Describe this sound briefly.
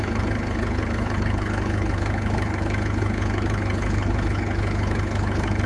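Massey Ferguson 261 tractor's diesel engine running steadily at constant speed while driving a bush hog rotary cutter through tall grass.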